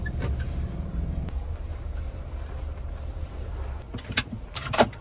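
Low engine and road rumble inside a Mahindra Thar's cabin as it pulls in and stops. The rumble ends about four seconds in, followed by a few sharp clicks and knocks.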